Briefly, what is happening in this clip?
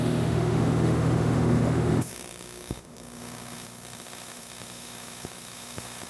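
TIG welding arc on an aluminum forging, a steady buzz and hiss while filler rod is fed into the weld.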